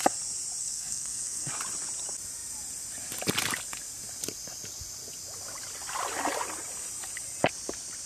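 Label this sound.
cleaver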